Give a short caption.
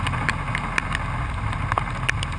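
2001 BMW E39 M5's 4.9-litre V8 through a muffler-deleted exhaust with a Tubi resonated X-pipe, heard close to the tailpipes.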